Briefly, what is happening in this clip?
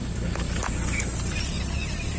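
Small birds chirping repeatedly in short calls over a steady low outdoor background hum.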